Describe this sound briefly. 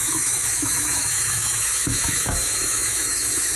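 Kitchen tap running into a stainless steel sink as a dog's water bowl is rinsed out and filled under the stream.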